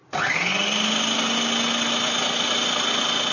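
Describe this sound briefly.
Electric food processor motor running steadily while it mixes flour, salt and oil for dough.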